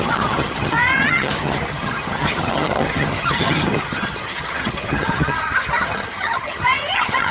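Footsteps crunching through deep snow as someone moves quickly, with two short high-pitched rising shouts from people further off, one early and one near the end.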